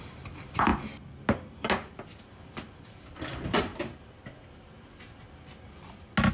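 Kitchen knife chopping bitter gourd strips on a wooden cutting board: several sharp knocks in the first two seconds, then another knock near four seconds as the knife is laid on the board. After a quiet stretch comes one loud thump near the end.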